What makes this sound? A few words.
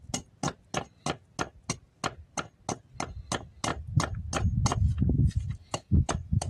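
tapping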